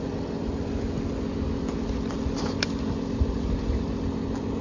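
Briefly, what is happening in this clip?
Steady low hum of an idling engine.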